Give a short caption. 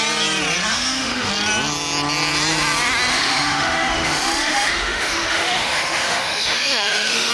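Several fifth-scale RC buggies' small two-stroke gas engines revving together. Their overlapping buzzing pitches rise and fall as the cars accelerate and ease off.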